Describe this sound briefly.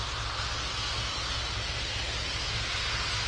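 Steam train of GWR Saint class 4-6-0 No. 2999 and four coaches rolling into the platform, its sound building steadily.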